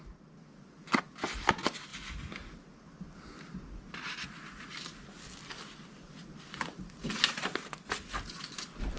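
Paper rustling and crinkling in short bursts as old photographs, cards and documents are handled and shuffled on a table, with a few light clicks and taps among them.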